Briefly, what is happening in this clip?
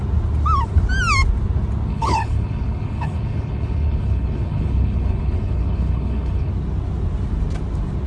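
Otter giving short, high squeaks that fall in pitch, about five of them, while it suckles on a finger, over a low steady rumble.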